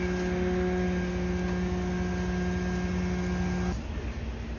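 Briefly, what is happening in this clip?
Truck-mounted hydraulic grapple crane running with a steady, even hum while it lowers a log onto a sawhorse.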